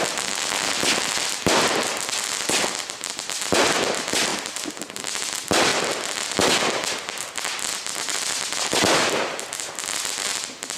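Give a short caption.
Super Crackling Rainbow miniature fireworks cake firing its shots in quick succession, each one bursting into a dense crackle.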